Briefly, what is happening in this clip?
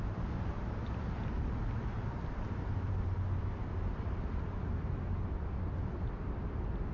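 Steady low rumble of distant city traffic, with faint small clicks as a cat licks and chews wet food from a metal dish.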